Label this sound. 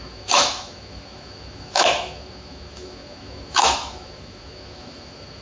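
slime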